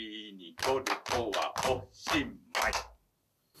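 Hand claps and foot stamps in a quick body-percussion rhythm, about eight sharp strikes over two seconds, with the rhythm words chanted along.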